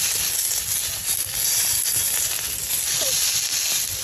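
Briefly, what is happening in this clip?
Handling noise as raw chicken wings are arranged in a hinged wire grill basket on a wood stove.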